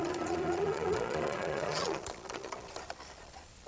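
Janome electric sewing machine stitching a seam. Its motor whine rises in pitch as it speeds up, then stops about two seconds in, followed by a few light clicks.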